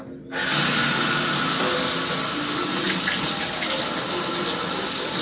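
Kitchen sink faucet turned on about half a second in, then water running steadily from the tap into the sink.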